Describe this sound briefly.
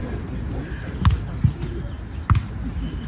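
A beach volleyball is struck by players' hands and forearms during a rally.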